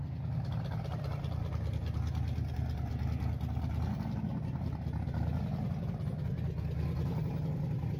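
A car engine running steadily at idle, a low rumble.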